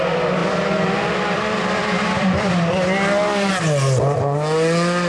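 A Group B rally car's engine held at high revs, flat out. The revs drop briefly about four seconds in, then climb back.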